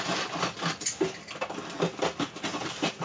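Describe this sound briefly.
Cardboard shipping boxes being cut and pried open by hand: a small knife scratching through packing tape.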